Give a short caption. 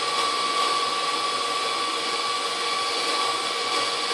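KitchenAid 6-quart bowl-lift stand mixer running steadily at low speed, whipping egg whites: an even motor hum with a steady whine.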